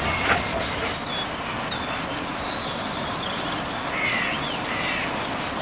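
Open-field ambience: a steady hiss with a few faint, short, high-pitched animal calls about four to five seconds in.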